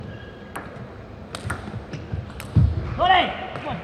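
Table tennis ball clicks: a few sharp, separate knocks of the celluloid-type ball on paddle, table or floor, with a duller thump near the end. Right after it a man's voice gives a brief loud shout.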